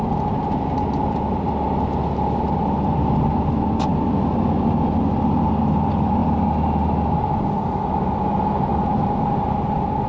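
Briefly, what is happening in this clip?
A moving vehicle's steady road and engine noise.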